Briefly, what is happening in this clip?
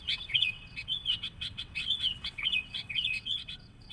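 Sooty-headed bulbuls (kutilang) calling in a busy, rapid run of short chattering chirps, used as a trapping lure call.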